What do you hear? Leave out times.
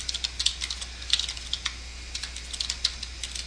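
Typing on a computer keyboard: a quiet, irregular run of light key clicks.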